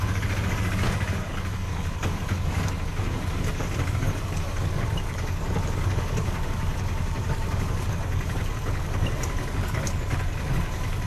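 Auto-rickshaw engine running steadily as the rickshaw drives along, heard from inside its open passenger cabin, with occasional short knocks.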